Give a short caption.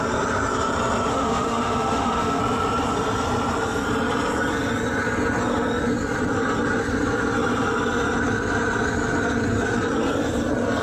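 Gas flame torch with a long wand and a perforated burner head, burning with a steady roar as its flame is played over the inside of a wooden beehive box to scorch and disinfect it.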